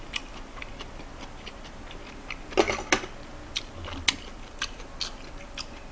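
Close-miked eating sounds of a person chewing with his mouth: scattered wet clicks and smacks, with a louder cluster about two and a half seconds in.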